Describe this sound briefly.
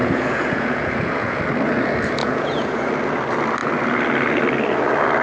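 Small single-engine propeller airplane droning faintly and steadily as it flies low overhead.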